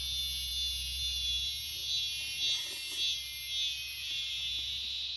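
A steady low hum and a thin high-pitched whine, with a few faint clicks around the middle. The low hum drops away about one and a half seconds in.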